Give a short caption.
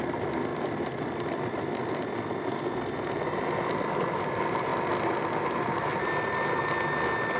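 Electric countertop blender running steadily, puréeing strawberries and beetroot with water into juice.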